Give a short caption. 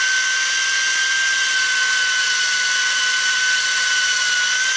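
Electric drill reaming out the primer pocket of a .223 brass case.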